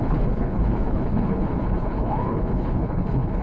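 Engine and road noise inside a car driving fast on a highway, loud and steady. Short rising siren whoops come twice, about halfway through and near the end.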